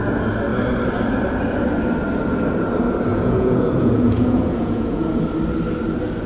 Freiberg, terra mineralia, Ausstellungsraum der Asteroiden - Freiberg, tterra mineralia, Ausstellungsraum der Asteroiden